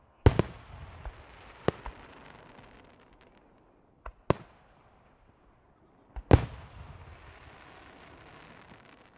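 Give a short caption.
Aerial firework shells bursting one after another at irregular intervals.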